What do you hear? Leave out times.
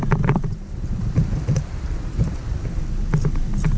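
Small boat's outboard motor running steadily, a low even hum, with scattered clicks and knocks on the boat.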